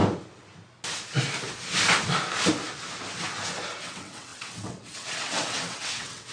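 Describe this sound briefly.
Clothing rustling and swishing as a shirt comes off and scrubs go on. A few sharp knocks are mixed in.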